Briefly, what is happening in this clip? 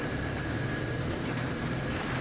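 Volvo B8RLE bus's diesel engine and road noise heard from inside the cabin, running steadily.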